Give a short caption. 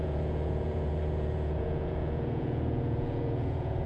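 Kioti DK40se tractor's diesel engine running steadily, heard from inside the closed cab.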